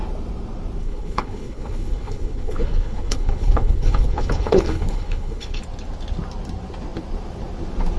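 A few scattered light clicks and knocks, the loudest a little before the middle, over a steady low rumble.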